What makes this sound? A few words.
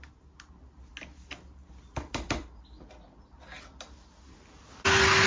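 vacuum cleaner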